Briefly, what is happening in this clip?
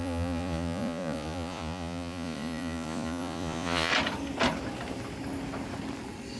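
JCB tracked excavator's diesel engine running steadily under hydraulic load, while its bucket teeth scrape and knock against dry soil and broken stone on the slope.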